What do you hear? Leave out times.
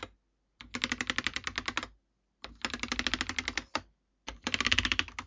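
Fast typing on an Akko 5075B Plus mechanical keyboard with factory-lubed Akko V3 Cream Blue tactile switches and PBT keycaps.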